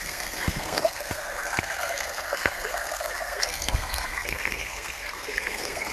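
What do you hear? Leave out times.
Small shallow stream trickling and gurgling over stones, faint and steady. A few short, light knocks are scattered through it.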